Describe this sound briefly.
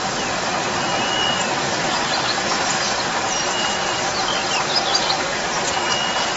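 Outdoor bush ambience of birdsong.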